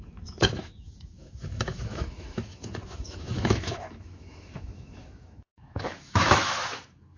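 Hands handling and unclipping hard plastic fittings in a Polaris RZR's cab: a sharp click about half a second in and scattered knocks. A short scraping rustle follows near the end.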